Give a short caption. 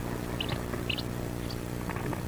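Wood duck ducklings giving scattered short, high peeps over a steady low hum.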